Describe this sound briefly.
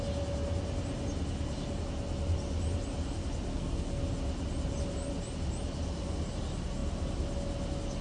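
Low, steady drone of a small general cargo ship's engine as the ship passes.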